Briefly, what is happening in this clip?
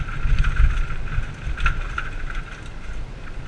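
Downhill mountain bike ridden over a rough, rocky dirt trail.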